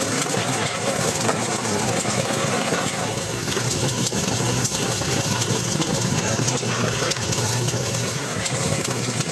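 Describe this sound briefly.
Engine driving a roller sugarcane crusher, running steadily with a continuous drone.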